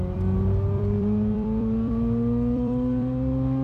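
Mazda RX-8's rotary engine at full throttle in a single gear, heard from inside the cabin, its pitch climbing steadily from about 5,000 rpm toward redline with no gear change.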